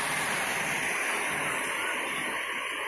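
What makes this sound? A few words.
fire engine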